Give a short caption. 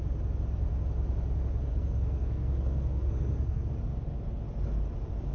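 Steady low drone of a 2015 Kenworth T680 semi-truck at highway cruising speed, engine and tyre noise heard inside the cab.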